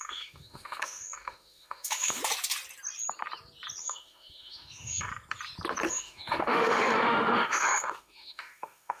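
A small bird calling over and over, a short high chirp that rises and drops, about once a second. About six seconds in comes a louder noisy burst lasting a second and a half.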